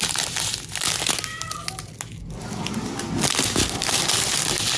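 Crinkling of a strip of clear plastic diamond-painting drill bags being handled, in two spells with a quieter pause in the middle.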